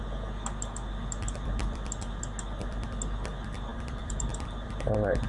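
Irregular light clicks from a computer mouse and keyboard, over a steady low hum. A man's voice starts near the end.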